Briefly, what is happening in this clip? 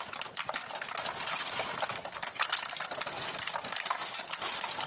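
Rough natural stone cladding blocks being unloaded by hand from a truck bed, clattering and clacking against one another and onto a pile in a rapid, irregular stream of knocks.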